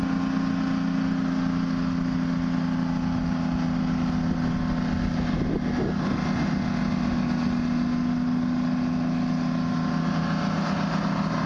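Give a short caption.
Euclid R22 haul truck's Detroit six-cylinder diesel revving up and running at raised speed.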